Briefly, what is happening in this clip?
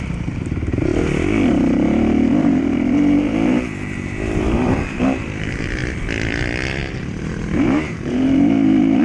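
Motocross dirt bike engine heard on board, revving up and dropping again and again as the rider accelerates, shifts and rolls off around the track.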